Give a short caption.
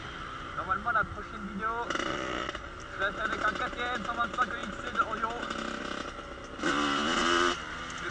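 1986 Kawasaki KX125 two-stroke single-cylinder motocross engine being ridden. It revs up again and again, its pitch climbing and breaking off at each gear change.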